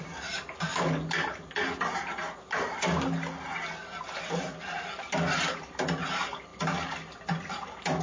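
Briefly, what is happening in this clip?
A long-handled metal spoon stirring milk in a stainless steel pot. It makes many irregular clinks and scrapes against the pot, with the liquid swishing as yogurt starter is stirred in.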